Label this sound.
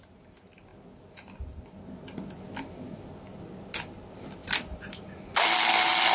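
electric ratchet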